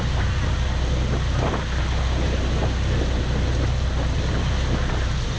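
Passenger boat under way: its engine runs with a steady low rumble beneath the rush of water churning along the hull, and wind buffets the microphone.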